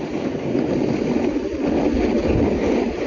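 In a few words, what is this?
wind and snowboard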